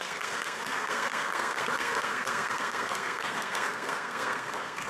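Audience applauding, many hands clapping. It starts suddenly and begins to die down near the end.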